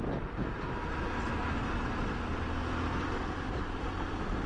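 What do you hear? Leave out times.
Honda XRE300 motorcycle's single-cylinder four-stroke engine running under load as the bike accelerates to highway speed.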